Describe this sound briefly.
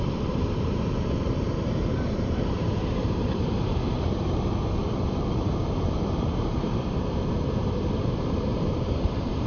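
Hot-air balloon propane burner firing with a steady, continuous roar.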